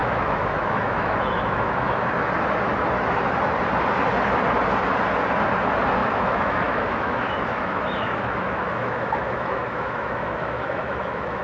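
Steady outdoor background noise: the even hum of distant city traffic spread below the hillside. There is a single small click about nine and a half seconds in.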